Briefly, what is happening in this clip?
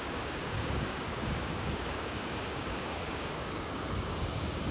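A waterfall and rocky rapids rushing, a steady, even wash of water noise.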